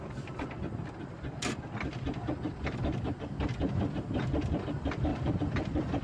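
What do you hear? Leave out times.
Narrow-gauge Bagnall steam locomotive running along the line, heard from its footplate.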